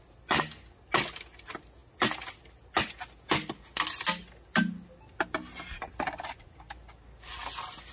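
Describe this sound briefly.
Machete chopping bamboo.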